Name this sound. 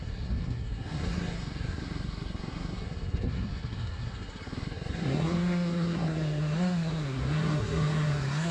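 motorcycle engine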